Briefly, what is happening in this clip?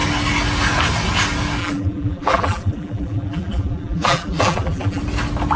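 A wet whetstone being rubbed back and forth against another stone.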